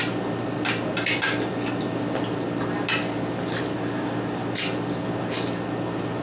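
Knife and fork clinking and scraping on a plate while cutting a pork chop: scattered light clicks over a faint steady hum.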